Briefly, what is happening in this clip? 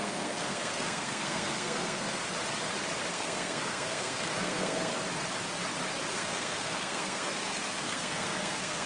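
Steady rush of a small garden stream running over rocks, an even splashing hiss.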